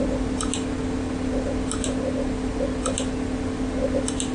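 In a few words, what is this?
computer mouse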